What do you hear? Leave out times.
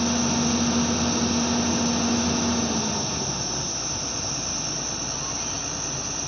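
Hyundai crawler excavator's diesel engine running steadily under load.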